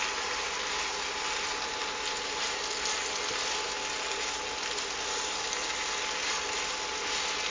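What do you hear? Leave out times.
Bow-tie pasta in tomato sauce simmering with a soft, steady sizzle in a frying pan on an induction cooktop as it is stirred with a silicone spatula.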